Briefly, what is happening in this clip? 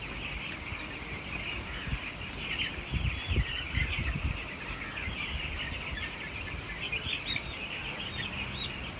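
A flock of young chicks peeping continuously, a dense chorus of many short high chirps.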